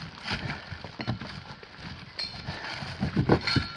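Footsteps on a rocky dirt trail, a hiker walking closer, the irregular steps getting louder near the end.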